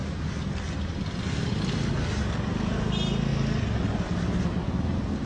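Motorcycle engine running at low speed as the bike is ridden slowly, getting a little louder about one and a half seconds in. A brief high-pitched chirp sounds about three seconds in.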